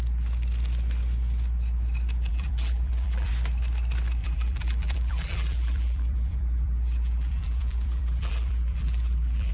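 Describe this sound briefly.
Sewing scissors snipping again and again through layered, embroidered cotton fabric and its padded backing, trimming along the stitched trim line, over a steady low hum.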